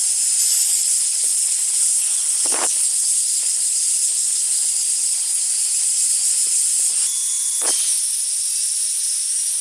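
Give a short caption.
A power tool's motor whines steadily, dips and spins back up.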